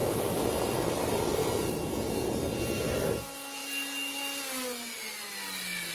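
Air blower feeding a homemade crucible furnace running loudly, then switched off about three seconds in. Its motor whine falls in pitch as it spins down, and the sound cuts off suddenly near the end.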